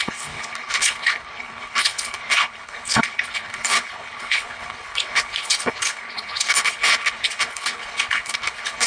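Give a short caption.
Diamond painting pen pressing round plastic drills onto the sticky canvas one at a time.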